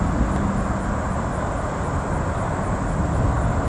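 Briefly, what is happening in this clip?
Distant city ambience.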